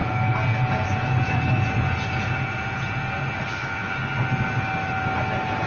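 Tram running, heard from inside the car: a steady low rumble with a few steady high whining tones over it.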